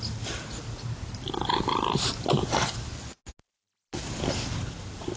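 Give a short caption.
Young raccoons tussling in grass, giving short calls several times over rustling and a few small knocks.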